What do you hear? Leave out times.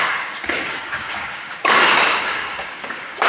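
Badminton rackets hitting a shuttlecock back and forth in a rally.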